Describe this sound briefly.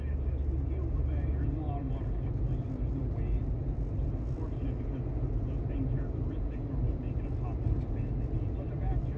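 Steady road and engine rumble heard inside a moving car's cabin, with indistinct talk underneath, likely from the car radio.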